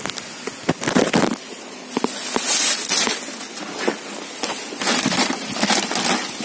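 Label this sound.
plastic sack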